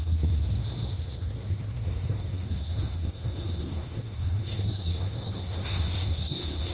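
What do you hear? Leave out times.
Insect chorus: a steady high-pitched shrill with a faster pulsing chirp just below it, over a low steady rumble.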